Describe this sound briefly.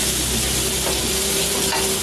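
Mixed vegetables and bean sprouts sizzling in a nonstick frying pan as a spatula stirs them.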